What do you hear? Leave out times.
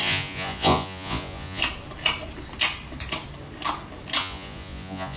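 Close-up eating sounds: chewing, with chopsticks clicking against a porcelain rice bowl in short, irregular taps, several close together at times.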